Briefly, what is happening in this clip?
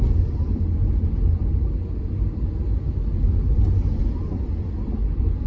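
A car driving on a rain-wet road, heard from inside the cabin: a steady low rumble of road noise.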